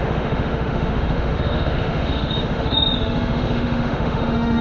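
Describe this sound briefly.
KTM RC 390's single-cylinder engine running at cruising speed under heavy wind rush on the microphone.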